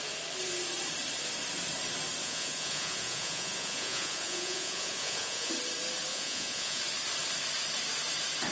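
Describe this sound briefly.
Laser cutting machine at work: a steady hiss of air blowing from the air-assist nozzle of the cutting head, with a faint motor whine rising and falling in pitch as the head traces the cut.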